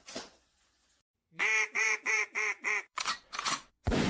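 Duck-like quacking, five quick quacks in a row, each dipping in pitch, followed by two short harsh bursts near the end.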